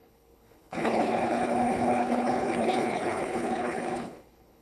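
Hand immersion blender running submerged in a pot of chunky butternut squash soup, puréeing it. It starts about a second in, runs with a steady motor note for about three seconds, and cuts off near the end.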